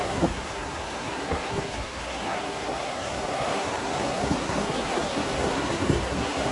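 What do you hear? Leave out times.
Ocean surf washing in at the shoreline, a steady surging wash, with wind buffeting the microphone in gusts.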